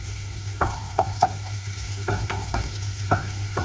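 Sliced ginger and garlic sizzling in hot oil in a nonstick frying pan, frying until browned. A wooden spatula stirs them, knocking and scraping against the pan about twice a second, and each knock rings briefly.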